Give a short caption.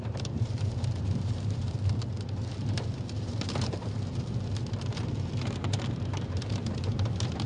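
Steady low road rumble heard inside a moving car on a wet road, with rain hissing and drops ticking on the roof and windshield.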